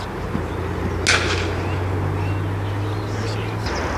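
A single sharp crack about a second in, over a steady low outdoor background.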